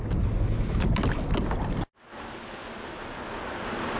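Wind buffeting the microphone over lapping sea water around a kayak, with a few sharp knocks, cut off abruptly about two seconds in. Then a steady hiss of rain starts and grows louder.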